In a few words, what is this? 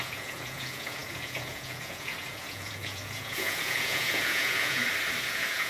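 frying fish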